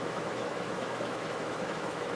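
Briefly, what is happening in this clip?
Air stone bubbling steadily in a hydroponic deep water culture reservoir, aerating the nutrient solution, with a low hum beneath.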